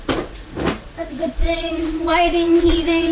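A child's voice holding one long, nearly level note for about two and a half seconds, wordless like humming, after two short noises near the start.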